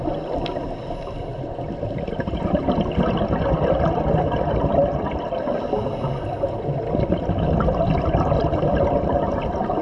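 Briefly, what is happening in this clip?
Scuba breathing underwater, heard through a GoPro's waterproof housing: exhaled bubbles bursting from a regulator in long rushing surges.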